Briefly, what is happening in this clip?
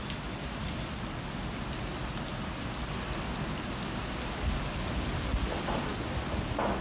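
Steady rain falling on trees, leaves and wet ground.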